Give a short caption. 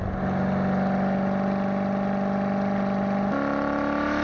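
Supercharged 6.2-litre LT4 V8 of a C7 Corvette Z06 with an X-pipe exhaust, heard from inside the cabin.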